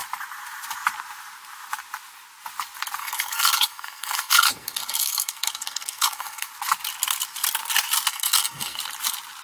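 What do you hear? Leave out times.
Sheathed electrical cables and wires being handled and worked into a metal breaker panel: irregular rustling, scraping and sharp metallic clicks and rattles.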